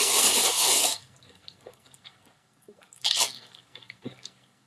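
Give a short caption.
Close-up mukbang eating sounds of spicy instant noodles: one long slurp of noodles.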